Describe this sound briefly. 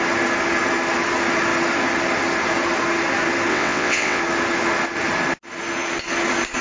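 Milling machine running and cutting the flats of a hexagon nut: a steady motor hum with cutter noise.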